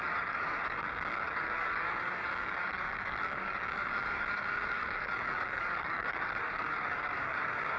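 Racing go-kart engine running hard under the driver, heard on board the moving kart; its note dips and rises a little as the throttle changes through the corners.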